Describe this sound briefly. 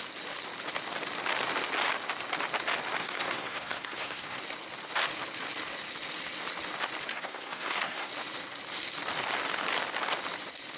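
Bicycle tyres rolling over a loose gravel road, a continuous crunching crackle.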